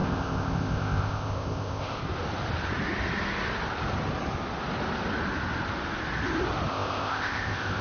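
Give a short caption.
Wind blowing hard across the microphone: a steady low rumble with a higher whistle that rises and falls several times.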